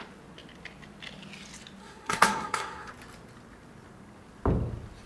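Tape measure being handled and its metal tape pulled out: a few sharp clicks and rattles a little past two seconds in, then a dull thump near the end.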